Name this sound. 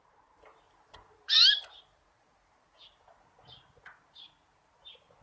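whisk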